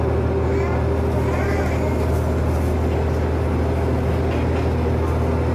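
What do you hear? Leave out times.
Kanto Railway Joso Line diesel railcar running, heard from inside the car: a steady low engine drone with wheel and rail noise.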